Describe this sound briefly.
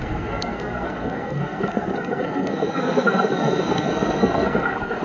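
Underwater sound picked up through a camera housing.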